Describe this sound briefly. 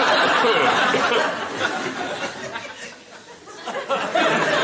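Studio audience laughing.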